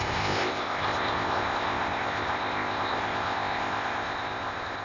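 Steady engine running, as of a truck or bus, with a low hum and an even, unchanging noise. It fades a little near the end and then cuts off.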